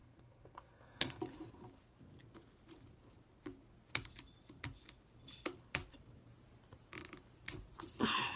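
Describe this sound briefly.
Fingernails picking and clicking at the seam and zip strip of a hard plastic Toy Mini Brands capsule ball, in irregular sharp clicks and taps.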